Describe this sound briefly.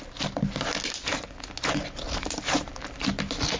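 Foamy slime made with glue and shaving cream crackling and popping as it is stretched and sags, its air bubbles bursting in dense runs of small clicks.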